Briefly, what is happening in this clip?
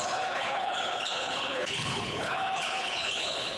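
Basketball game sound in a gym: crowd voices and a ball bouncing on the hardwood court, ringing in a large hall.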